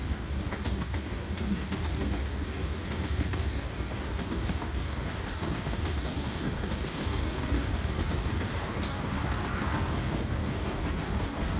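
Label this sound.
freight train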